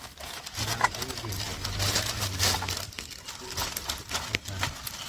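Irregular crinkling and scraping from besan (gram flour) and spices being mixed together for an egg curry.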